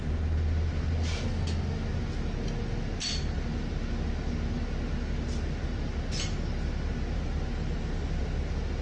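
Low, steady rumble of a slowly moving car heard from inside, with a few sharp clicks, the loudest about three seconds in.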